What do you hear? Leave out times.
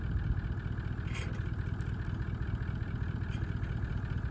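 Toyota Land Cruiser engine idling steadily, with a couple of short knocks.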